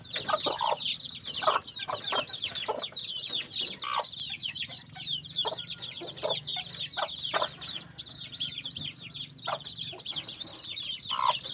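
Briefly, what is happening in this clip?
A brood of chicks peeping nonstop in quick, high-pitched chirps, with a black junglefowl hen's low clucks among them.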